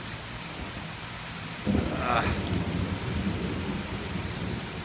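A thunderclap cracks suddenly about two seconds in and rolls on as rumbling thunder for a couple of seconds, fading toward the end, over steady rain.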